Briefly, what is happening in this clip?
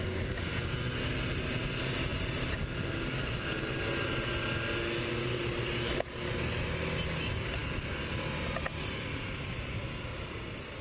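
Small scooter and motorcycle engines running as a group rides along, heard from a camera mounted on one of the bikes, with a steady low engine hum under a broad rushing noise.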